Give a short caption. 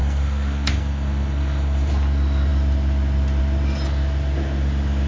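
A steady low electrical hum from the bench equipment, with a few light clicks and rubs as hands handle the plastic TV cabinet and its circuit board.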